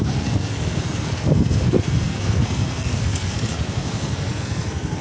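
Steady city street traffic noise: the hum of passing cars and their engines, a little louder about one to one and a half seconds in.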